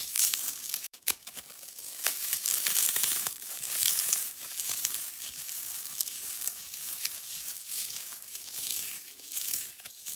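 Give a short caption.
Dry floral foam coated in cornstarch and baby powder being crushed and crumbled by hand: a dense crunching crackle full of sharp snaps.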